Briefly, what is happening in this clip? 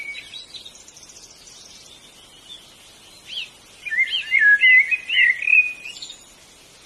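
Birds calling.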